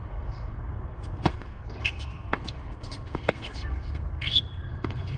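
Tennis rally on a hard court: a string of sharp, hollow pops as the ball comes off racket strings and bounces on the court, starting with the serve about a second in and going on roughly once a second.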